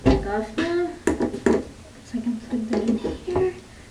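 A young woman's voice making low, wordless vocal sounds, half-mumbled and half-hummed, in short phrases with a held hum about halfway through. A dull thump just after the start and a couple of sharp clicks come from handling near the microphone.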